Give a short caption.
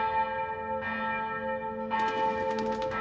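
Church bells ringing, fading in from silence.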